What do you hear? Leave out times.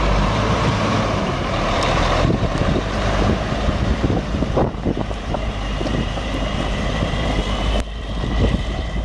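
Caterpillar C12 straight-six diesel engine of a Sterling AT9500 dump truck running as the truck drives, its pitch rising early on as it pulls away.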